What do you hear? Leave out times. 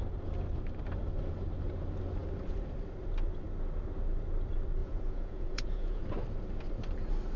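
Volvo truck's diesel engine running steadily while the rig is under way, heard from inside the cab as a deep rumble.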